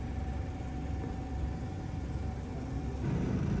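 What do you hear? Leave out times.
A vehicle engine idling.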